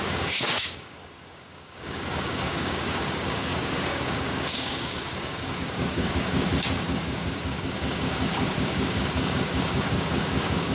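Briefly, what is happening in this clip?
D9E diesel-electric locomotive idling steadily.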